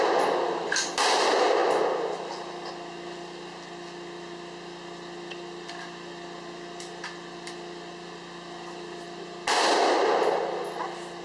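Four shots from a scoped AR-15 rifle firing .223 rounds, in two pairs: two close together at the start and two more about eight seconds later. Each shot is followed by a second or so of echo under the range's metal shelter roof.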